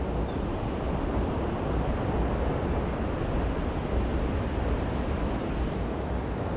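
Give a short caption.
Steady rushing ambience of ocean surf and wind, with a deep low rumble under it.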